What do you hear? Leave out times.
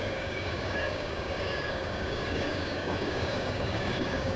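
Freight train passing close by: the wheels of covered hoppers and boxcars rumble and clack over the rail joints. Thin, high, wavering squealing tones from the wheels run over the steady roar.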